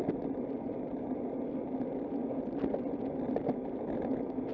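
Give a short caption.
Steady rumble of road and wind noise while riding a bicycle, with scattered clicks and knocks.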